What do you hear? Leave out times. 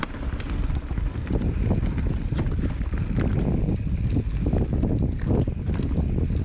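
Mountain bike descending a rocky dirt trail: wind rumbling on the camera's microphone, with irregular knocks and rattles from the tyres, chain and frame over stones and roots.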